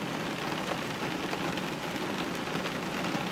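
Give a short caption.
Steady rain hitting a glass window pane: an even hiss dotted with many small drop ticks.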